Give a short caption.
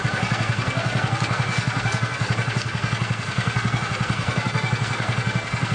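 Electric fish scaler running steadily with a low hum and a fast, even rattle as it strips the scales off a parrotfish.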